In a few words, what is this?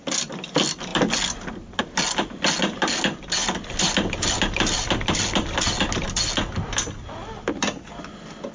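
ratchet wrench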